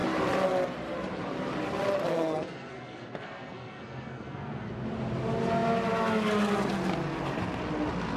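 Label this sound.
race car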